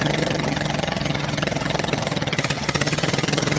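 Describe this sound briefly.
Ariens Emperor riding mower's 6-horsepower engine running with its muffler off.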